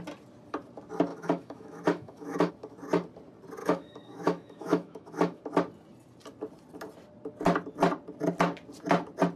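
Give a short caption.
Table saw running with a steady motor hum while ripping thin strips off a hardwood block in four passes, each cut adding a loud hiss of blade through wood.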